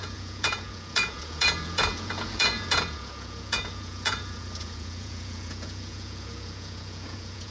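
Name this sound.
differential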